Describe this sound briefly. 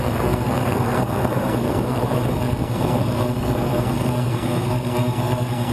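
MikroKopter multirotor's brushless motors and EPP1245 propellers buzzing steadily as the copter lifts off and climbs, heard up close from the camera on its frame.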